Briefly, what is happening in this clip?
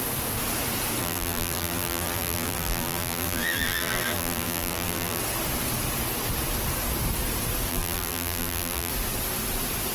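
Heavy rain pouring down steadily.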